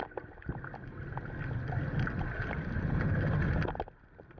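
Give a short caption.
Muffled underwater noise as heard by a submerged camera: water rushing and gurgling past as it moves, swelling and falling.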